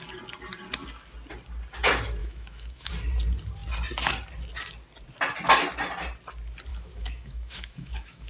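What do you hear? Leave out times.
Boys chewing and smacking with mouths full of food.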